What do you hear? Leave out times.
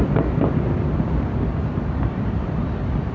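Fireworks going off.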